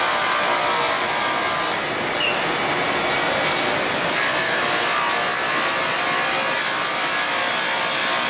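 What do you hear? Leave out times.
Fiber cement board sanding and edging line running: electric motors and sanding heads giving a loud, steady grinding machine noise with several steady whining tones.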